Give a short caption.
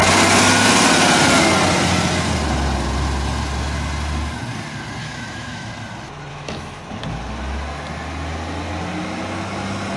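Diesel side-loader garbage trucks driving past. One pulls away close by.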